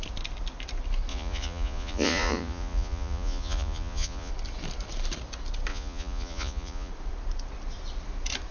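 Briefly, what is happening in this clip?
Scattered small clicks and light rattling of laptop parts and screws being handled, over a steady low rumble.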